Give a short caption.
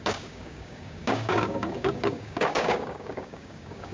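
Steady hiss of flowing stream water.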